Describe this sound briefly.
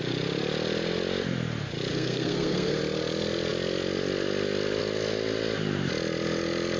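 Honda Astrea Grand's single-cylinder four-stroke engine running through a bored-out Honda Supra FI muffler while riding. Engine pitch climbs.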